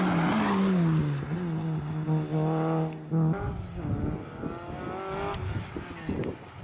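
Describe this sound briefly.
Rally cars at full throttle on a special stage, one after another. The engines rev up and drop back again and again through gear changes, with a few short sharp cracks between the revs.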